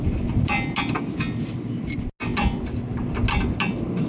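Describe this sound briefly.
Light, irregular metallic clicks and clinks as rear brake pads with metal shims are worked and seated into the caliper mounting bracket.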